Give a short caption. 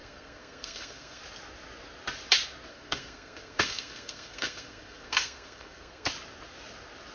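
A series of sharp, irregular cracks and snaps of dry bamboo being bent and broken by hand, about ten in all, over a steady rushing background noise.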